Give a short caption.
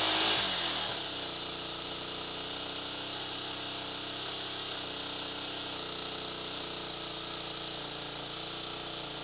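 Single-cylinder Hawk 250 motorcycle being kick-started on a cold start in about 20 °F: a few kicks that don't catch.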